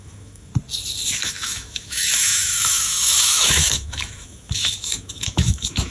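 Cardstock being peeled off a Sizzix sticky sheet in a MISTI stamping platform: a steady rustling peel lasting about two seconds, with a few light clicks and taps of paper and the platform around it.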